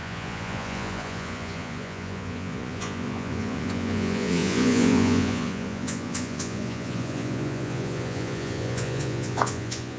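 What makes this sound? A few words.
vehicle engine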